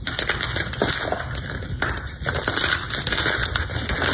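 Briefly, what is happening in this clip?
Hard blocks of Z-Athletic gym chalk crushed and crumbled in bare hands: a run of irregular crunchy snaps and cracks, with softer gritty crumbling of powder between them.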